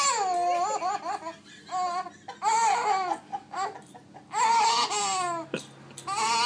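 Baby laughing in several short bursts of high-pitched, squealing laughter with short pauses between them.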